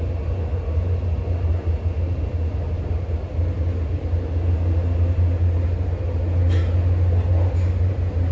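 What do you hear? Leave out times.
MTR Kwun Tong Line C-train running between stations, heard inside the carriage: a steady deep rumble of the car on the rails.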